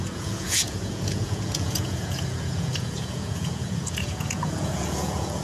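Cat crunching dry kibble from a plastic tray, a string of small irregular crunching clicks, with one louder brief crackle about a second in.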